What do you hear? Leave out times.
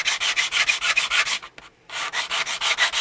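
A plastic model-kit wall part is scrubbed quickly back and forth on a sheet of sandpaper laid flat, a fast even rasping that takes material off the part.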